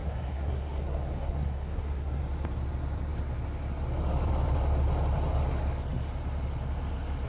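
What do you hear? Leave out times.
A 1994 Ruud UPND 3-ton packaged heat pump running in heat mode, its compressor and outdoor fan making a steady low hum with a rush of air.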